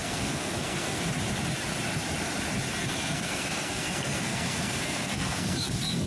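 Ocean surf breaking and washing up a sandy beach, with wind buffeting the microphone. Three short high-pitched chirps come near the end.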